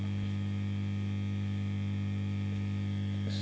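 Steady electrical mains hum from a guitar amplifier and pedal rig: a low, unchanging buzz with several overtones. A brief faint scratch comes near the end.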